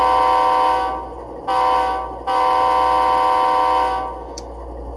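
Recorded diesel locomotive horn played through the onboard sound decoder speaker of an HO scale Athearn Genesis GE C44-9W model: a chord of several tones sounded as a blast of about a second, a short blast, then a longer blast, completing a long-long-short-long grade-crossing signal.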